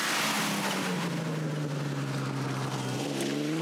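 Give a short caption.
1973 Valiant Charger E48's triple-carburettor 265 Hemi straight-six running hard under load. Its pitch rises and falls again and again as the car accelerates and backs off.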